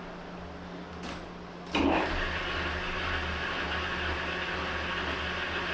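Metal lathe running with a steady motor hum at about 600 rpm. About two seconds in, the CNMG carbide insert bites into the spinning hydraulic piston rod and a steady cutting noise starts as it turns a chamfer.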